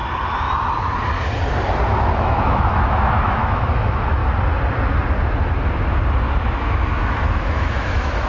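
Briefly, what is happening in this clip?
Airbus A340's four jet engines at low thrust with a steady hum as it taxis.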